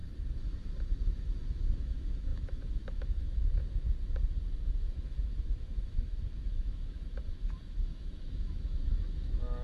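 Wind buffeting the microphone: a steady, unsteady-level low rumble, with a few faint clicks and one brief pitched call about nine seconds in.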